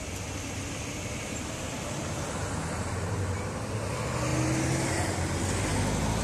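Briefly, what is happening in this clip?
Road traffic starting up and driving over a railroad grade crossing as the gates lift: a pickup and cars moving off.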